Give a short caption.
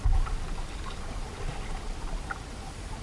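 Kayak being paddled: a steady hiss of water and hull noise.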